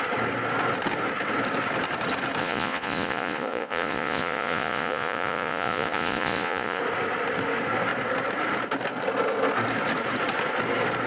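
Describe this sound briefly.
Electric drive train of a FIRST robotics competition robot running as the robot drives across a tiled floor, heard from on board: a steady motor whine over a dense mechanical running noise.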